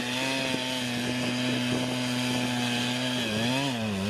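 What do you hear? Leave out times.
Two-stroke gasoline chainsaw cutting a log.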